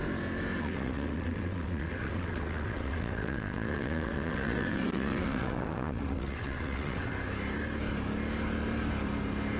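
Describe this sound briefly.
Can-Am Renegade ATV's Rotax V-twin engine running under way on a trail, its revs rising and falling again and again as the throttle is worked.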